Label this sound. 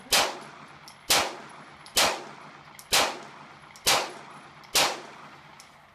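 pistol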